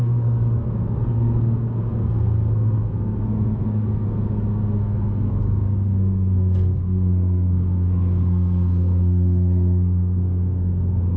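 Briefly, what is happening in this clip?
Audi A3 8P 2.0 TFSI turbocharged four-cylinder with a 2.5-inch downpipe and catback exhaust, heard from inside the cabin while driving.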